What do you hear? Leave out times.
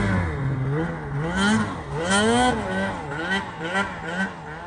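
Snowmobile engine revving up and down again and again as the rider works the throttle to get the sled through deep powder, getting quieter as the sled pulls away.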